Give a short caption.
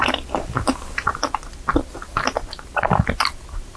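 Close-miked biting and chewing of soft, chewy cream-filled rice cake (cream tteok), with frequent small sticky clicks and wet mouth sounds.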